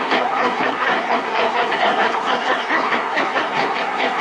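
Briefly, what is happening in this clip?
GNR N2 class 0-6-2 tank locomotive chuffing as it pulls a train away.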